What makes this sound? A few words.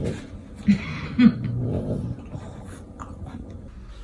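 cat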